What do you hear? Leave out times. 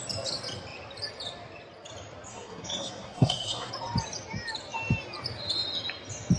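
Basketball being dribbled and bouncing on a hardwood gym floor in irregular sharp thuds, echoing in a large hall.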